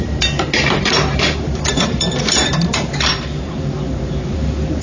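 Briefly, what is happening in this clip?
Metal tongs and a ladle clinking and scraping against stainless-steel bowls while serving braised pork ribs.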